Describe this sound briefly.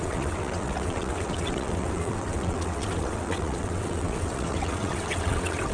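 Harbour water lapping and trickling, with many small scattered drips and ticks over a steady low rumble.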